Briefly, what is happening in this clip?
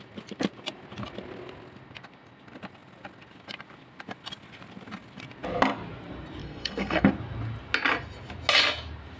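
Metal clicks and clinks of a screwdriver working the screws on an electric fan motor's steel back plate, with the motor and its shaft being handled.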